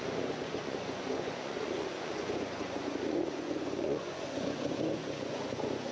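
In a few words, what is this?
motorcycle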